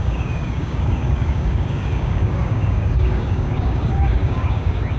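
Wind rumbling on the microphone, with a few faint bird chirps.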